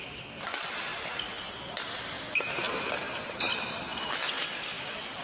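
Badminton rackets striking a feathered shuttlecock in a singles rally: a string of sharp cracks about every half second to a second, with short squeaks from court shoes and a large-hall background.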